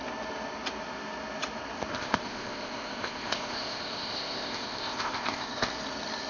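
HP LaserJet 5M laser printer running a print job: a steady mechanical whir with irregular clicks and ticks as the page is fed through.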